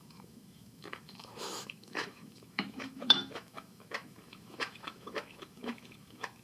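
Close-up chewing of a mouthful of oyster, king oyster and enoki mushrooms: irregular soft, wet crunches and mouth clicks, about two a second.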